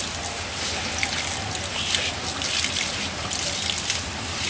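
Hose water splashing and dripping onto wet pavement, with irregular short scrubbing strokes of a hand brush on an elephant's hide.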